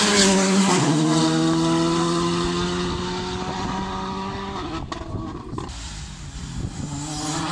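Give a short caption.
Rally car engine heard as it approaches along the stage, revving up through the gears in repeated runs.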